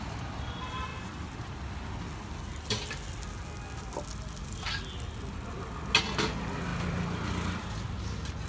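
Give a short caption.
Road traffic running close by.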